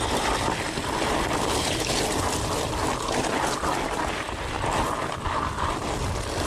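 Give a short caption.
Fat bike tyres rolling over loose rock and gravel on desert singletrack, a steady rumbling noise with many small clicks and rattles, mixed with wind buffeting the microphone.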